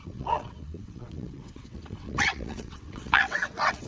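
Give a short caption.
Dog barking in short bursts.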